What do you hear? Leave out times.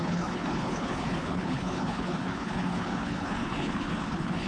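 A Claas Jaguar 950 self-propelled forage harvester chopping grass, its engine and chopping drum running under load with a steady hum, together with the Fendt tractor pulling the silage wagon alongside.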